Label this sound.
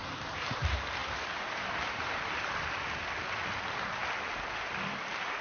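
applause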